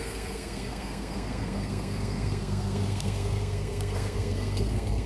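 A low, steady engine hum that grows a little louder about one and a half seconds in.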